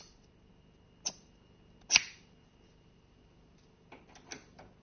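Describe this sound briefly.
Small metal pistol parts clicking a few times as they are handled.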